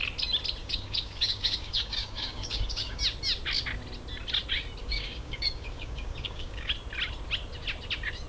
frogs and birds recorded early morning